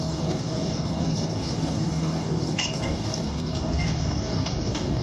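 Steady drone of a heavy motor yacht's diesel engines and the hull rushing through the water at high speed, heard inside the cabin, with a few light clinks and rattles.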